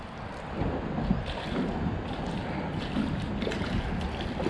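Wind buffeting the microphone over water lapping against a small boat's hull, with a few faint clicks and knocks.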